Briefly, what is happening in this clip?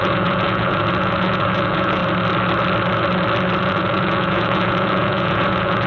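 Suzuki GSX750F motorcycle's inline-four engine running at a steady speed while riding along a road, a loud, even drone with no revving.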